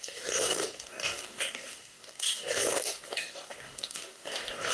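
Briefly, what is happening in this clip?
Close-up eating sounds: chewing and sucking meat off chicken bones and slurping pepper soup from a spoon, in several short wet bursts with small clicks between.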